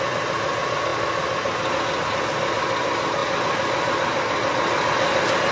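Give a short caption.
Lorry-mounted crane's engine running steadily.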